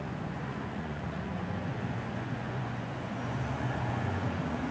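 Road traffic with car engines running. In the second half one engine's note rises as a vehicle accelerates.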